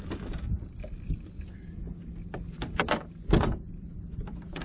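Knocks and thumps on a bass boat's deck as a largemouth bass is netted and brought aboard, the loudest about three and a half seconds in, over a steady low hum.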